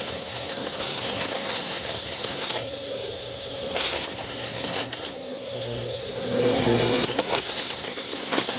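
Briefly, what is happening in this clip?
Vacuum cleaner switched on.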